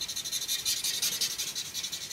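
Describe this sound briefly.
Felt-tip marker rubbing on paper in quick back-and-forth strokes, colouring in a shape: a faint, scratchy hiss that stops and starts.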